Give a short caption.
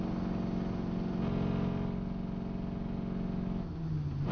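1973 Corvette V8 with 3-inch dual straight pipes, heard from inside the cabin.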